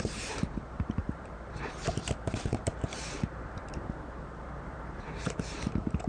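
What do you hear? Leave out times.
Typing on a computer keyboard: three short runs of key clicks, with pauses between them.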